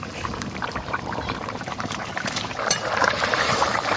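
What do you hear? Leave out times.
Potato curry simmering in an open metal pan over a wood fire.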